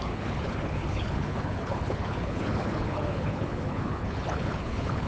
Small fishing port, Birds singing, Sound wave
Zoom H2n MS+XY